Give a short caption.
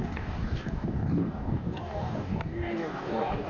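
Voices of several people talking around the camera, words unclear, over a steady low rumble.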